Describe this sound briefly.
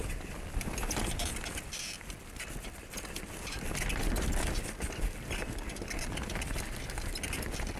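Freeride mountain bike riding down a rocky dirt trail: the frame, chain and tyres rattle and clatter over loose stones.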